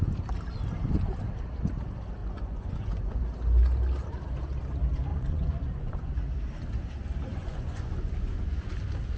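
Low rumbling harbourside ambience: wind buffeting the microphone, with a strong gust about three and a half seconds in, over the faint steady hum of a boat engine out on the river.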